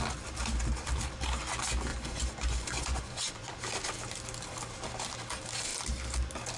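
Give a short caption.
Cardboard card box and foil trading-card packs being handled and torn open on a tabletop.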